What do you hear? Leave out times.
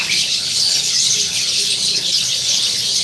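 A dense chorus of many caged songbirds chirping and chattering together. A few louder whistled notes sweep up and down over it.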